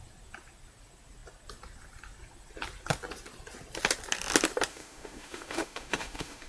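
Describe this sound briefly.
A doll box being opened by hand.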